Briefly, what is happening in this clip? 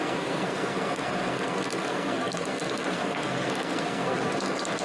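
Frozen potato-and-cheese pierogi sizzling in olive oil in a nonstick frying pan.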